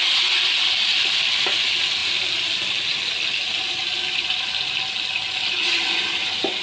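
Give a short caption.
Marinated chicken sizzling in hot oil in a steel kadhai, a loud hiss that fades steadily. A few light clicks.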